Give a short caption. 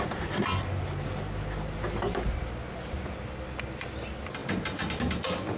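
Scattered metal clicks and knocks of screws and mounting hardware being handled and fitted at a picture tube's corner mounting bracket.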